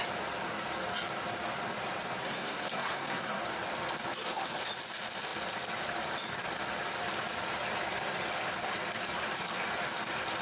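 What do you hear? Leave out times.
Tomato sauce simmering in a frying pan over a gas flame, a steady sizzling hiss with fine spitting and bubbling.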